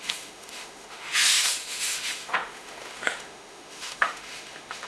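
A page of a hardcover picture book being turned: a papery swish about a second in, followed by several light clicks and taps as the book is handled.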